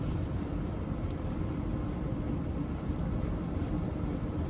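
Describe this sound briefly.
Steady low road and wind rumble inside a car travelling at highway speed in strong typhoon winds.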